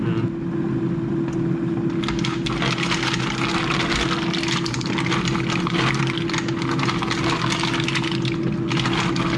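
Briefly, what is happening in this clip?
Pot of mussels cooking in white wine and stock, crackling over a steady hum.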